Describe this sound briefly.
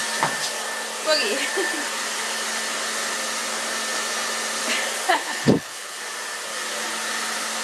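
Hair dryer running steadily: a constant blowing hiss with a steady high whine.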